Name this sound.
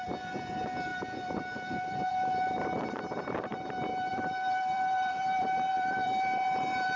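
tornado siren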